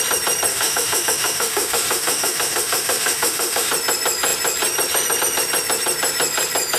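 Stationary exercise bike's flywheel whirring with a rapid, even ticking and a steady high whine, beginning to slow right at the end.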